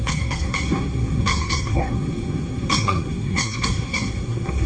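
Rubber squeaky dog toy squeaked in four quick runs of short, same-pitched squeaks.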